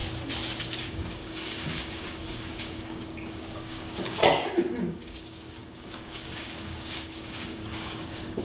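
Bible pages being turned and light paper rustling in a quiet room, over a steady electrical hum. A light knock right at the start and a brief louder noise about halfway through.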